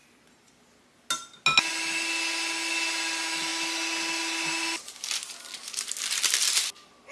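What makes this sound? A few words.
hand mixer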